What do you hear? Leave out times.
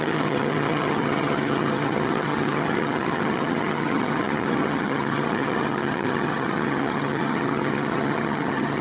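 Rail cars rolling slowly past on steel wheels, a steady loud rumble: the Kasgro caboose and the many-axled Schnabel car KRL 3600.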